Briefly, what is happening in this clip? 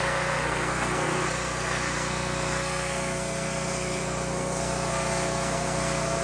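Pressure washer running steadily, its motor humming under the hiss of the high-pressure spray as the wand blasts grime off a transmission.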